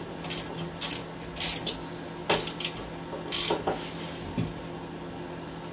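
Irregular sharp clicks and knocks, about one every half second, from hands working at a wheel hub bearing assembly and its mounting bolts on the steering knuckle; they die away in the last couple of seconds.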